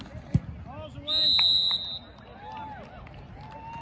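A football kicked for an extra point: a single sharp thump of the foot on the ball about half a second in, followed about a second later by a steady, shrill whistle blast lasting under a second, with crowd voices around it.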